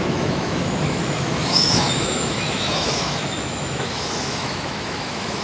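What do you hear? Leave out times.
Amtrak Cascades Talgo passenger cars rolling past and slowing to a stop. The rumble fades gradually.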